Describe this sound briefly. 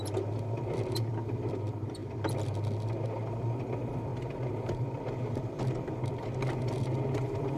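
A small vehicle's engine running steadily as it tows a train of carts loaded with firewood, with light clicks and rattles over the top.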